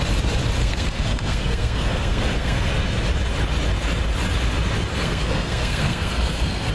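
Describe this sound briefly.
Freight train cars rolling past on the track: a steady, loud rumble of wheels on rail.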